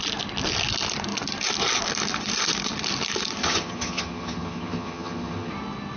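Football trading cards rustling and flicking against each other as a stack is sorted through by hand, in quick crackling strokes for about four seconds before it goes quiet.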